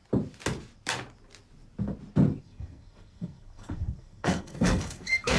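Footsteps on a wooden floor, then a wooden door being handled and opened near the end.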